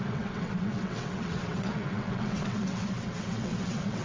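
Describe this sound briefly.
Battered chicken deep-frying in a large wok of oil: a steady sizzle over a low steady hum, with a few sharp clinks of metal tongs and utensils.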